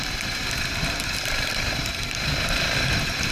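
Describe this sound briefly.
Single-cylinder 650 dual-sport motorcycle engine running under way on a sandy track, mixed with wind buffeting on the bike-mounted microphone and frequent small ticks from sand and grit under the tyres.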